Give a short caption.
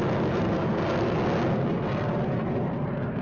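Jet noise from a twin-engine F-22 Raptor in flight, a loud, steady rush that fades as the jet flies away.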